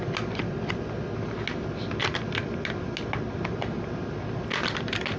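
Hard plastic Hot Wheels Track Builder parts clicking and tapping as they are handled and fitted together, a launcher going onto its base. The clicks are irregular and come in small clusters, thickest just after the middle.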